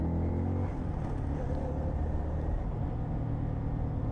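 Motorcycle engine running under way, its pitch rising slightly through the first second, then holding steady.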